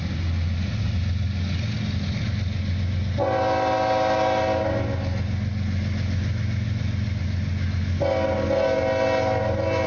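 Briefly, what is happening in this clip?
Horn of the leading GE ES44AC diesel locomotive, NS 8025, sounding four blasts.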